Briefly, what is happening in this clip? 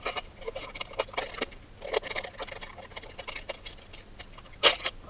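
Scissors cutting around a traced outline in appliqué paper: a faint, irregular run of small snips and paper rustle.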